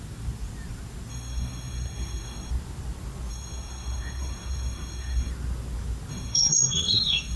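A bird calling briefly about two-thirds of the way in: a quick run of high chirps stepping down in pitch, followed by a few softer notes, over faint low outdoor rumble.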